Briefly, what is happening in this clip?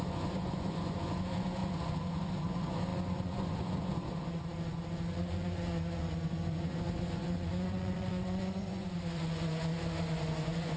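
Motor and propeller of a homemade radio-controlled 'flying box' aircraft, heard from a camera riding on it: a steady buzzing drone.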